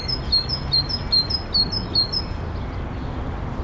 TP Rauenberg
...DER TRIGONOMETRISCHE PUNKT 1. ORDNUNG RAUENBERG IST DER AUSGANGSPUNKT FÜR DIE BERECHNUNG DER GEOGRAPHISCHEN KOORDINATEN DES PREUSSISCHEN HAUPTDREIECKSNETZES. ALS ZENTRALPUNKT BESTIMMT ER AUCH DIE LAGE UND DIE ORIENTIERUNG DES HEUTIGEN DEUTSCHEN HAUPTDREIECKSNETZES AUF DEM ALS BEZUGSFLÄCHE GEWÄHLTEN BESSEL-ELLIPSOID.
LÄNGE UND BREITE (LAGE) SOWIE AZIMUT (ORIENTIERUNG) WURDEN AUS ASTRONOMISCHEN MESSUNGEN DER JAHRE 1853 UND 1859 ABGELEITET...